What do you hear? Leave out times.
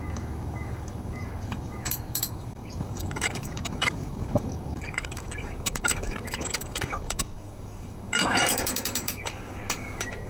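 Hand tools loosening the crankcase bolts on the underside of a Yamaha XJ650 motorcycle engine.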